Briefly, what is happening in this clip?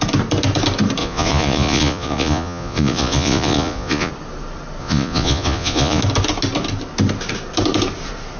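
Fast typing on a Hansung TFG ART tenkeyless mechanical keyboard with Cherry switches: rapid runs of keystroke clacks with short pauses.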